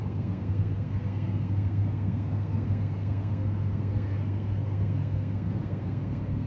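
Steady low hum and rumble of background ambience, with no clear events.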